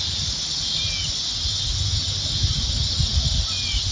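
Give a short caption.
Steady insect chorus of a summer evening by a stream: a dense high shrill hum with faint short chirps repeating.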